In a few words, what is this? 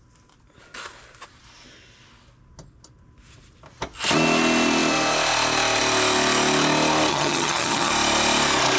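power drill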